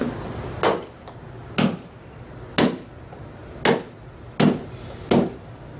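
A wooden war club made from an axe handle striking a wooden chair, six hard blows about a second apart, each a sharp crack with a short ring, the last two coming quicker. The blows are breaking in the side of the chair, which goes limp.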